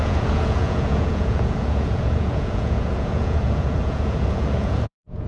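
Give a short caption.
Steady rushing spray of a garden hose washing down a rooftop packaged air-conditioning unit, over the low hum of the unit's blower running.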